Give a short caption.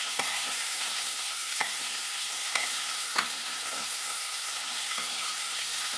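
Diced butternut squash and carrots sizzling as they sauté in a pressure-cooker pot, stirred with a wooden spatula that scrapes the pot and knocks against it sharply a few times.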